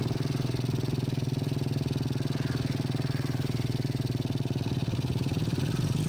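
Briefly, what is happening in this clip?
Small motorcycle engine running steadily as the bike rides along.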